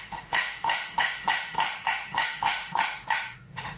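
Chef's knife chopping onion on a plastic cutting board: a steady run of sharp knocks, about three a second, that stops shortly before the end.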